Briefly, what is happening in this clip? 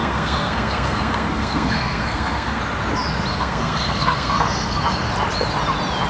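Toads in a pond giving short croaking calls, some in quick runs, over a soft steady background. Faint birdsong sits higher up.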